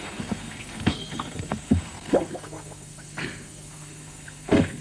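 Irregular splashing and sloshing of people wading through swamp water among reeds, over a steady low hum.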